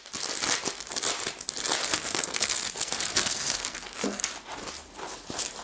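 Clear plastic packaging bag crinkling in the hands as a shirt is pulled out of it and unfolded: an irregular, continuous run of crackles.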